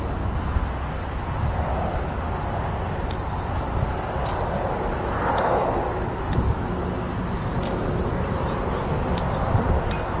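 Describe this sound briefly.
Steady wind and tyre rumble picked up by a chest-mounted GoPro on a moving bicycle.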